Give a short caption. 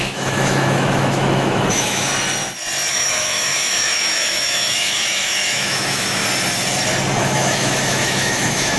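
Plywood factory machinery running, loud and steady with a constant low hum under a wash of noise.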